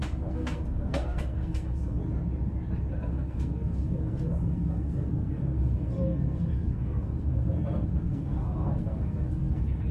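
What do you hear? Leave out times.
Commuter train heard from inside the carriage while moving: a steady low rumble of wheels on rail.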